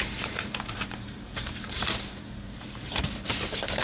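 A plastic poly mailer and a paper card being handled: scattered light crinkles and taps, the sharpest about two seconds in, with a quick run of them near the end.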